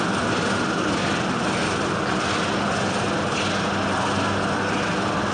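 Bus diesel engines running in a bus interchange: a steady engine drone with a low hum, as a single-deck bus pulls out and turns.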